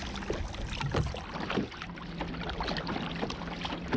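Double-bladed kayak paddle dipping and splashing into the sea with each stroke, with a sharper splash about four seconds in.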